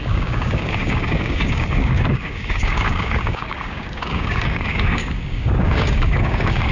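Mountain bike descending a loose, stony dirt trail: wind rushing over the microphone with the tyres crunching on gravel and the bike clattering over bumps, louder about five and a half seconds in.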